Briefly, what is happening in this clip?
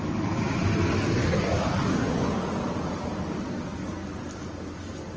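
A motor vehicle passing by.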